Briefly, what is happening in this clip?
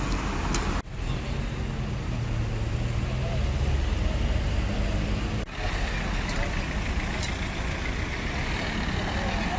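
Road traffic on a city street, a steady rumble of passing cars, with people's voices at times.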